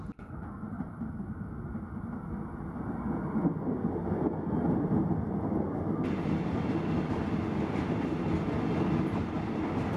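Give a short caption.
Airport Railink electric train passing close by, its wheels rumbling and clacking over the rail joints.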